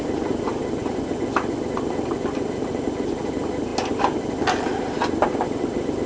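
A few light clicks and taps as the model ice racer's stiff-cardboard hatch and balsa frame are handled, over a steady low hum.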